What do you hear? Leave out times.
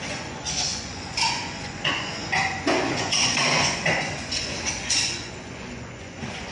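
A string of light clicks and clinks from bamboo satay skewers against a ceramic plate, as someone eats.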